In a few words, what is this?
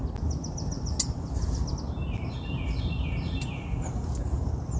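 bird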